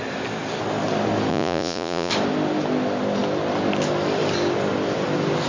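An engine running steadily, swelling over the first second and then holding, with a few faint clicks.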